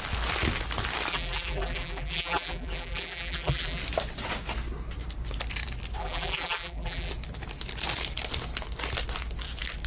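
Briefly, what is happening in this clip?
Foil trading-card pack wrappers being torn open and crinkled in bursts.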